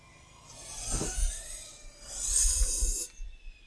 Sound effects > Vehicles
van trunk open and closing sounds
Sound recordings of a van trunk oepning and closing sound.
auto, automobile, automobiles, car, close, closing, door, doors, foley, impact, machine, machinery, mech, mechanical, metal, mobile, open, opening, shut, slam, trunk, van